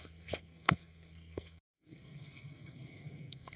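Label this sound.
insects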